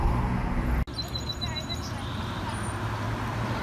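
Road traffic noise with a low rumble at a city street corner. It cuts off abruptly about a second in to a quieter, steady outdoor ambience, with a brief run of high, rapid chirping ticks soon after.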